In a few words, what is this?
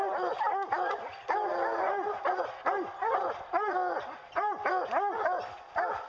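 dogs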